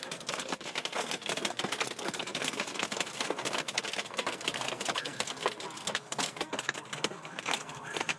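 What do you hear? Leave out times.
Hail hitting the roof and windows of a car, heard from inside the cabin: a dense, steady clatter of small impacts.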